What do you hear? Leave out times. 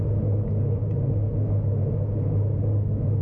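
Wind rush and road rumble picked up by an action camera mounted on a racing bicycle at speed, with a steady low hum under it. The sound changes abruptly a few times as the shots cut.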